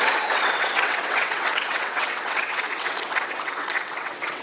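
Audience applauding in a hall, the clapping slowly thinning and growing quieter until it dies away at the end.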